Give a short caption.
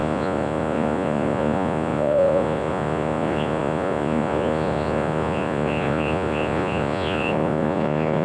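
Wild birds calling over a quiet outdoor background.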